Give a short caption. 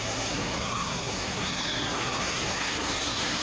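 Steel roller coaster running on its track: a steady rushing rumble with a low hum under it, and a few faint short high squeals.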